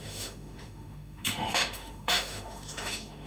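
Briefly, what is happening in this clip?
Metal spoon clinking and scraping against a plate of papaya salad as it scoops up salad and broth, in scattered sharp clicks.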